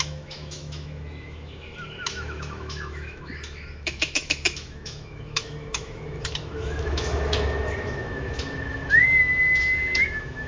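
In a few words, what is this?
white-rumped shama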